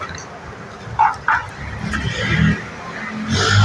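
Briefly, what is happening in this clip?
Large plastic building blocks clicking and clattering as they are handled and pressed onto a stacked tower.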